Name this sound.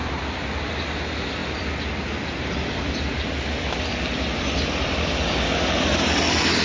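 vehicle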